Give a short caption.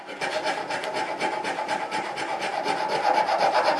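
Sandpaper rubbed rapidly back and forth over a wooden knife handle in quick, even strokes: hand-sanding to shape and smooth the handle.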